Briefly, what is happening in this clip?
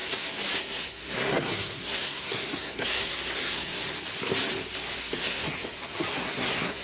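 Plastic trash bags rustling and crinkling as gloved hands rummage through them and pull them open.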